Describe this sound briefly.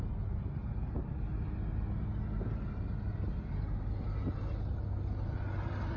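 A car at speed, with a steady loud rumble of road and engine noise.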